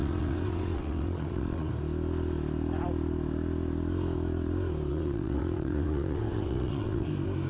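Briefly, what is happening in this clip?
Honda CRF150F dirt bike's four-stroke single-cylinder engine running under way at low to moderate revs. The engine note dips and rises with the throttle several times.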